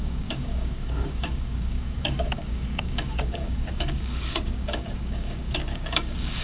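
A Hermle grandfather clock movement ticking, with extra irregular clicks from the motion work as its minute hand is pushed round toward the quarter hour.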